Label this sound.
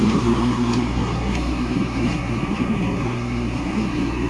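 telehandler engine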